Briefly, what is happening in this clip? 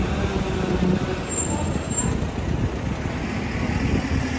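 City street traffic.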